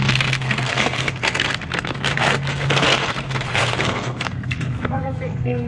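A plastic bag crinkling and rustling close to the microphone as it is handled and opened, in dense crackly bursts that die down near the end, over a steady low hum.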